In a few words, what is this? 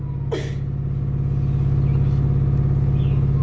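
engine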